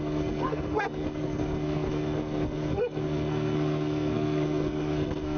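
Small boat's outboard motor running steadily while a Boxer dog lets out short, rising howls, a couple about half a second in and another about two and a half seconds in.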